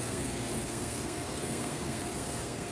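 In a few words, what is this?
spray gun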